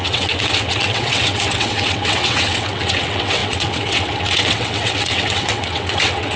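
Scissors snipping through a plastic courier mailer bag: a run of small crisp snips and crinkles, with a few louder snips in the second half.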